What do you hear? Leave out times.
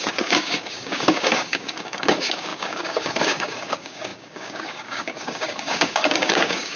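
Cardboard retail box with a clear plastic window being handled and opened: crinkling and rustling of cardboard and plastic, with scattered clicks and taps.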